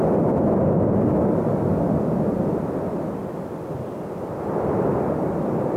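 Erupting volcano with lava fountaining, heard as a rushing low rumble. It swells about half a second in, eases off, then builds again near the end.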